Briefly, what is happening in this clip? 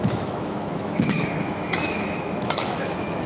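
Badminton singles rally.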